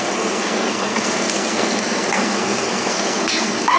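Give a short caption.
A steel spatula stirring sweet corn frying in a kadai over a steady sizzle.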